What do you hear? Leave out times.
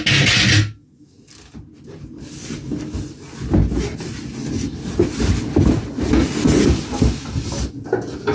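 Parts and packaging of a new Einhell TC-TS 2025/2 U table saw being handled during unboxing: irregular knocks and clatter as pieces are lifted and set down, with stretches of rustling.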